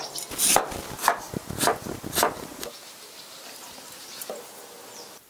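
Chinese cleaver slicing through a kiwi fruit onto a round wooden chopping board: five crisp chops about half a second apart, then two light knocks near the end.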